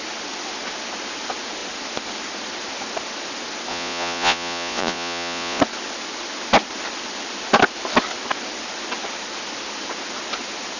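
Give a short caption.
About a dozen sharp, irregular thuds of a basketball bouncing and striking the backboard and rim, some coming in quick pairs, over a steady hiss from the webcam microphone.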